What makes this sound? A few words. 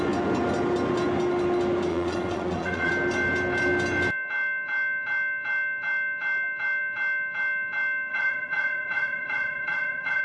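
crossing bell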